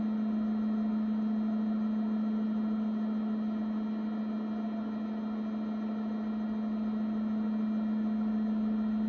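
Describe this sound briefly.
Steady low droning hum with overtones, swelling and fading slowly.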